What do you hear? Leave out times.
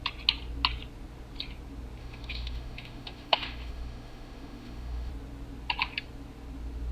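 Computer keyboard being typed on in short, irregular bursts of key clicks, over a steady low hum.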